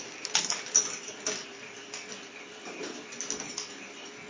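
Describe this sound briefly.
K'nex ball machine running: plastic balls clicking and clattering irregularly along the plastic track and elements, over a steady motor hum from the machine's lifts.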